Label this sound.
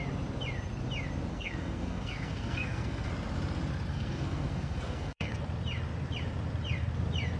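bird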